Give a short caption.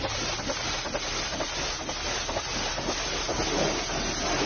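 High-pressure washer jet spraying water onto a truck's wheel and bodywork: a steady loud hiss with splashing.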